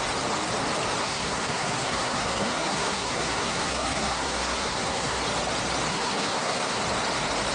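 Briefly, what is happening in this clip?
Heavy rain pouring steadily onto a paved courtyard, an even hiss of downpour with no breaks.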